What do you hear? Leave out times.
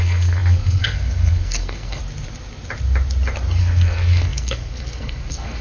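A person chewing a mouthful of soft bread, egg and avocado close to the microphone: small wet clicks over a low rumble that comes in two stretches.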